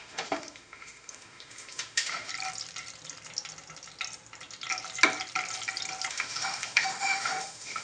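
Whole cinnamon and cardamom sizzling and crackling in hot ghee in a non-stick kadhai. The sizzle picks up about one and a half seconds in, and a wooden spatula stirs the spices near the end.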